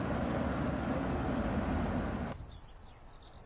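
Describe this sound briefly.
Mercedes-Benz X350d pickup driving, its V6 diesel running steadily under a wash of tyre noise.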